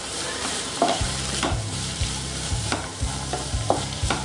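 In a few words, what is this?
frying pan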